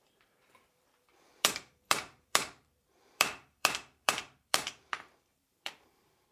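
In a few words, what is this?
hammer on anvil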